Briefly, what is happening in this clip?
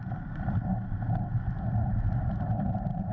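Mountain bike ridden fast over muddy trail: steady wind rush and tyre noise on the bike camera's microphone.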